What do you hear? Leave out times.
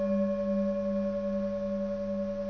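A hand-held 17.5 cm five-metal singing bowl, with a fundamental near 189 Hz, ringing with a low tone that pulses in a slow wobble over several higher overtones.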